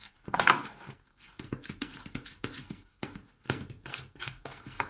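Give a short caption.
A metal spoon scraping and knocking inside a plastic tub as soft dough is scooped out and pulled into pieces, with irregular clicks and crinkling from the plastic container.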